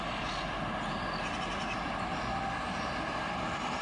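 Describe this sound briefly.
Jet airliner (a Boeing 777-200ER with Rolls-Royce Trent 800 engines) passing overhead on approach: a steady engine rumble with faint whining tones that slowly drift in pitch.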